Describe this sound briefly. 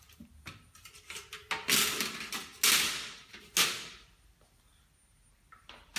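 Irregular knocks, clicks and scraping as CPC reflector mirrors and their clips are handled and fitted under the glass tubes of a solar water heater.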